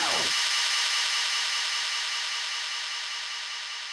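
The end of a DJ mix on CDJ-3000 decks and a DJM-A9 mixer. The last sound drops in pitch over about half a second and leaves a steady hissing noise tail that fades out slowly.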